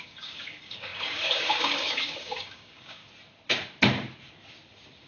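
Water trickling and splashing into a bucket as a wet string mop is wrung out by hand, swelling and fading over about two seconds, followed by two sharp knocks about three and a half seconds in.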